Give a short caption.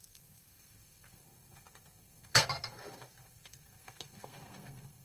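Pots, pans and utensils being handled at a small stove and sink.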